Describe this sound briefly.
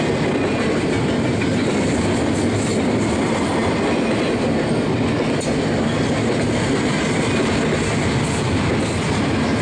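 Double-stack intermodal well cars rolling past: a loud, steady rumble of steel wheels on the rails, with a few brief sharp clicks.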